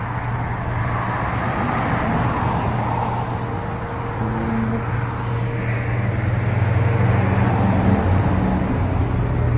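Steady outdoor background noise: a constant low hum under a rushing noise that slowly swells and fades.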